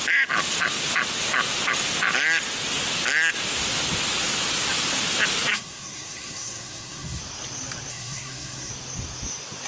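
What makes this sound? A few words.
duck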